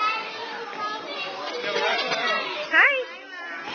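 Children playing and chattering, with a child's loud squeal rising sharply in pitch about three seconds in.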